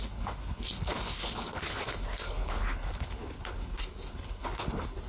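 Small metal clips and buckle hardware clicking and clinking as dangling straps are fastened to a grommet belt at the waist: a string of faint, irregular sharp clicks.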